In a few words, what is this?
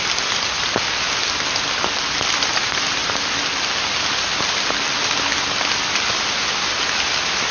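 ambient hiss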